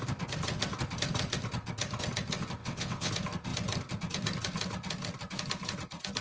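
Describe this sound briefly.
Vintage 1960s Brother Charger 11 manual portable typewriter being typed on quickly: a rapid clatter of keystrokes and typebars striking the platen.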